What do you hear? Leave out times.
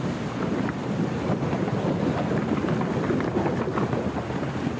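A bus's wheels churning and splashing through a shallow, muddy stream crossing, with wind buffeting a microphone held out of the bus window.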